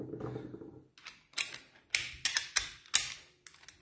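A quick series of sharp metallic clicks and taps as chrome sockets and an extension bar are worked onto a torque wrench's square drive, the extension's detent being checked for a clean click-in.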